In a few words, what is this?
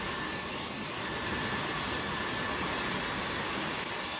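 hair styler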